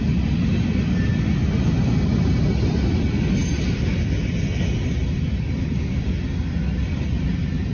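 Freight train of covered hopper cars rolling past close by: a steady, loud rumble of steel wheels on the rails.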